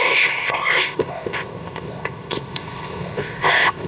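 A woman's loud, high-pitched laughter: a shrieking burst at the start, a second shorter burst a moment later, and another near the end.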